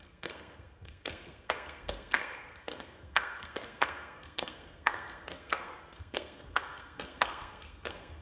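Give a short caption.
Dancers' body percussion: a rhythmic pattern of hand claps and taps with occasional light thuds, played without accompaniment.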